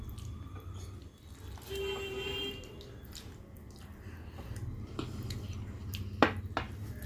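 Soft wet food tipped from a glass bowl into a steel plate of dal and rice, with dripping, squishing sounds. A brief pitched sound comes about two seconds in, and a sharp clink a little before the end, as the bowl is set down.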